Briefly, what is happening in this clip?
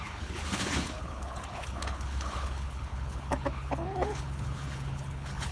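Easter egger hen pecking pellets from a plastic feeder dish, her beak making scattered sharp clicks.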